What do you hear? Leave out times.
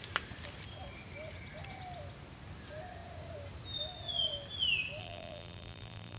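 Steady, high-pitched drone of a forest insect chorus.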